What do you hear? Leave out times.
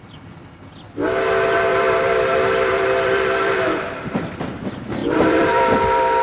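Chesapeake and Ohio 2765's steam whistle blowing two long blasts, several notes at once.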